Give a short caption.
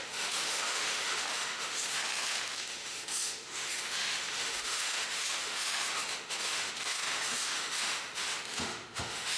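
Large sheet of brown kraft paper crumpled and twisted by hand: aggressive crinkling in continuous surges of crisp crackles, with a few brief lulls.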